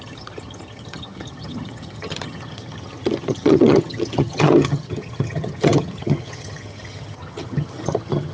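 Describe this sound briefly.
Engine coolant draining from the disconnected lower radiator hose at the thermostat housing, a faint steady trickle, under scattered clicks, knocks and rattles of a screwdriver and plastic intake-duct parts being taken off.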